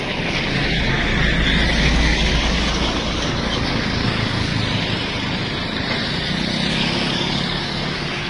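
Road traffic going past: a steady noise of vehicles, with one passing vehicle's rumble swelling loudest about two seconds in.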